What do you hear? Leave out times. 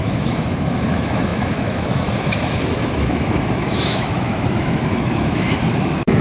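Wind buffeting the microphone over steady sea and harbour water noise, with a few faint light clicks.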